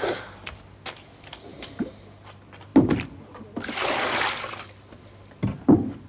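A wooden bucket of water is knocked down and tipped into a wooden washtub, the water pouring in for about a second, with heavy knocks of the wooden bucket and tubs before and after.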